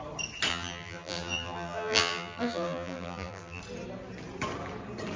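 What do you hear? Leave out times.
Badminton rackets striking a shuttlecock in a rally.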